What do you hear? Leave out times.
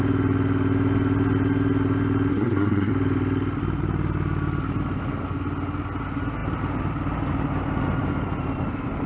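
Royal Enfield Interceptor 650's parallel-twin engine running as the bike rides along, heard from inside the rider's helmet.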